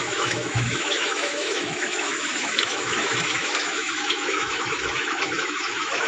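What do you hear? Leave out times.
Steady trickling and splashing of running water, unbroken throughout.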